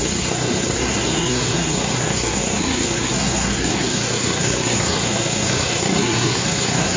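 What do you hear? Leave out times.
Motorboat engine droning steadily and growing gradually louder as the boat comes up the river.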